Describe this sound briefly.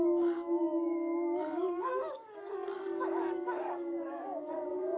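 Two gray wolves howling together in long, overlapping held notes.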